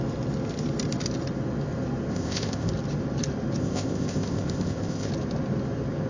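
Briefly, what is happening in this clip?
Steady airliner cabin noise while holding for take-off: an even hum from the idling engines and the cabin air system, with scattered light clicks and rattles.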